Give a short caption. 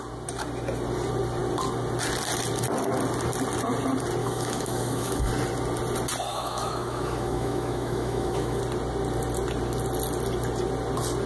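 Food-prep handling at a counter: a plastic zip-top bag of corn rustling as a spoon works in it, bottles and a small plastic cup handled, and liquid poured into the cup. A few sharp clicks and knocks stand out over a steady low hum.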